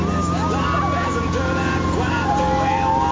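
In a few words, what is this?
boat engine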